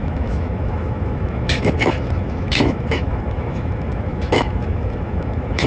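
Felt-tip marker working on sketchbook paper, with about half a dozen short, sharp clicks and taps of the marker and its cap, scattered irregularly over a faint steady background.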